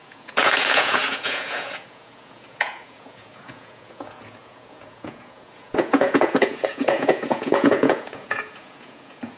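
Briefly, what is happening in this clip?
Kitchen prep clatter: a chef's knife knocking on a wooden cutting board as fish fillets are cut, an egg cracked into a glass bowl, and chopsticks clinking and scraping in the glass bowl as the egg is beaten and fish pieces are dipped. The knocks and clinks come unevenly, with a few louder, busier stretches of scraping and stirring.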